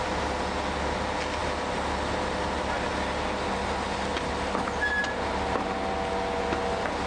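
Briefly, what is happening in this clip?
Steady running of a fire engine's motor and water pump, a constant low hum with a few held whining tones that drop in and out, under a continuous hiss of water and steam from the fire being hosed down.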